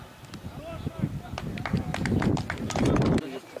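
Running footsteps close to the microphone, a rapid patter of sharp knocks over a rising rumble, with faint shouts from the pitch; the sound stops abruptly about three and a half seconds in.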